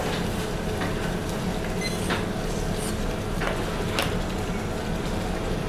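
Steady motor hum and rumble of a stand mixer whisking egg whites at low speed, with a few faint crackles from sugar syrup boiling in a stainless saucepan on an induction hob.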